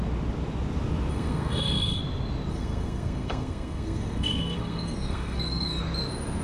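Steady low rumble of wind on the microphone of a camera riding on a moving bicycle, with road noise beneath. A few short high-pitched squeaks come about one and a half, four and five and a half seconds in, and a single sharp click about three seconds in.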